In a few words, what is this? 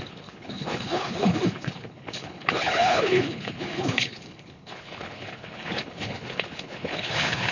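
tent fabric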